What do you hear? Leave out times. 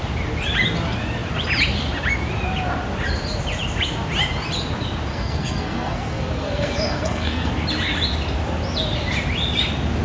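Many African aviary birds chirping and calling in short, overlapping high notes over the steady rush of a waterfall.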